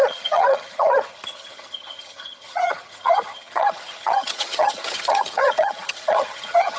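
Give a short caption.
Hunting dogs barking rapidly and without let-up, baying at a wounded wild boar.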